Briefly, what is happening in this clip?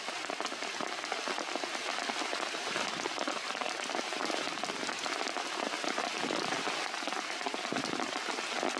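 Steady rain falling on the leaves of a forest canopy, a dense patter of many individual drops over an even hiss.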